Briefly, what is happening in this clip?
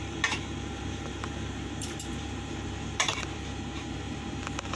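Spoon and fork clicking and scraping against a plate a handful of times during eating.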